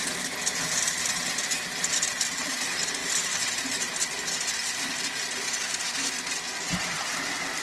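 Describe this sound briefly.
Tube ice from a tube ice machine clattering continuously as the cylinders pour out during the harvest stage and fall onto a galvanized steel grate and into the ice below.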